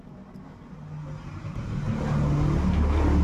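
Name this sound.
vehicle engine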